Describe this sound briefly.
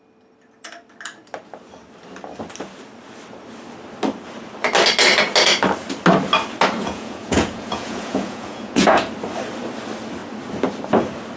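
Pneumatic impact wrench hammering briefly on the 1 1/8-inch flywheel nut of a Kohler K440-2AS snowmobile engine in a few short bursts to break it loose. After a short silence, a low steady hiss with scattered metal clanks and clatter.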